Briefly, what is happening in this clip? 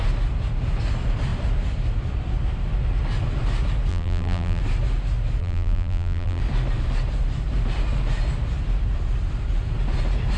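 Freight train of container wagons rolling past, a steady low rumble with the clack of wheels over rail joints.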